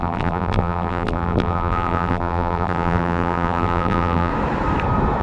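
Fire apparatus diesel engines running low and steady as the trucks roll slowly, mixed with passing road traffic, with a few faint sharp clicks. No siren.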